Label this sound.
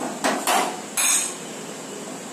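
griddle pan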